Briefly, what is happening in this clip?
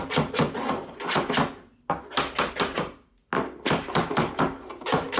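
Soft-faced mallet tapping rapidly on a cherry wood slab, knocking its cracked pieces into line.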